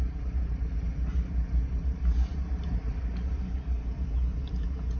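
Car engine idling, a steady low rumble heard from inside the cabin, with a few faint clicks near the end.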